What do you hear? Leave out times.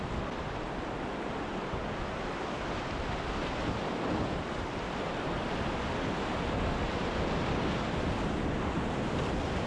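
Whitewater rapids of the Upper Nantahala River rushing steadily, heard up close from an open canoe running the river.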